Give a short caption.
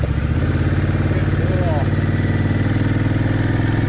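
Four-wheeler (ATV) engine running while riding a dirt trail, its note falling and picking up again several times as the rider slows and speeds up.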